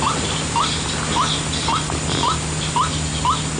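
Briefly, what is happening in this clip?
White-breasted waterhen call.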